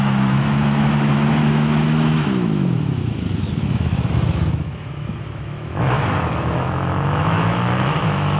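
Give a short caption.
Sport quad engines revving hard through the gears as ATVs drag race up a sand hill. The engine pitch climbs in steps with each shift and falls away, over several runs with short breaks between.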